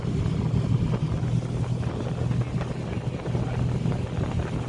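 Speedboat under way, its engine running with a steady low drone, with wind buffeting the microphone.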